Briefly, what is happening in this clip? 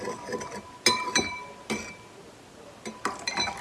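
Metal spoon stirring tomato paste sauce in a ceramic bowl, ticking and clinking against the bowl's sides with a few louder knocks, as the paste is worked loose.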